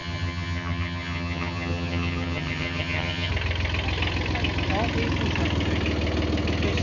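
Kubota B7001 compact tractor's small diesel engine idling steadily.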